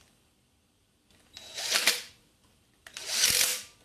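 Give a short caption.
Ratchet wrench running in the two factory 10mm bolts that hold the turbo drain plate on the engine block. A single click.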